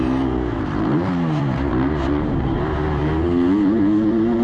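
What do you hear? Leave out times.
Husqvarna motocross dirt bike's engine, heard from the rider's helmet, revving up and backing off over and over as the rider accelerates, shifts and slows for corners.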